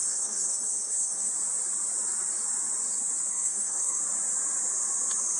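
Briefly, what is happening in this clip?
A steady, high-pitched chorus of buzzing insects, unbroken throughout.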